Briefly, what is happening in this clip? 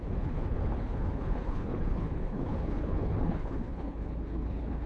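BMW G 310 GS single-cylinder motorcycle engine running on the move, with wind and road noise.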